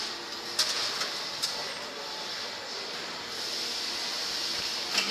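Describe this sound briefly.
A powder-stirring machine running.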